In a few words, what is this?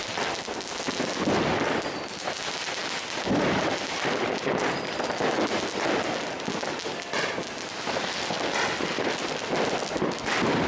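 fireworks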